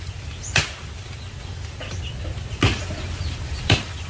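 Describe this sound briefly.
Chopping blows into the wood of a jackfruit tree being felled.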